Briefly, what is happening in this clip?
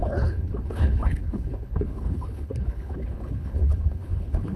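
Wind rumbling on the microphone, with small waves lapping and slapping against a kayak hull.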